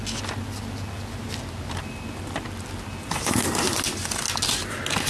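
Plastic packaging of nail confetti crinkling and rustling as it is handled, a scatter of soft rustles and clicks that starts a little past halfway, after a quiet stretch with only a faint steady hum.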